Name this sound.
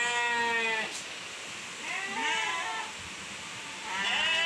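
sheep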